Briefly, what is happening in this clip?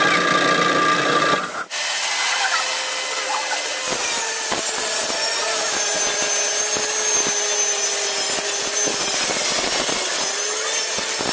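A run of short power-tool clips on plywood.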